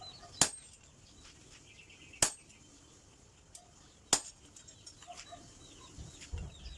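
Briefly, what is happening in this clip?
Hammer blows on a hot-cut chisel, cutting a red-hot steel knife blank in half on an anvil.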